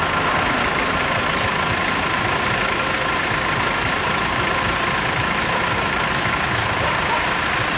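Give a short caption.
Road traffic.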